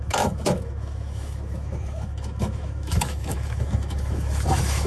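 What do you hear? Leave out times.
Rubber hoses and a power cord being pulled and rubbed against each other and the cabinet by hand.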